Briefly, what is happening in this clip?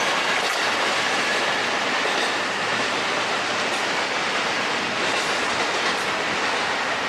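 JR East E257 series electric train running through the station.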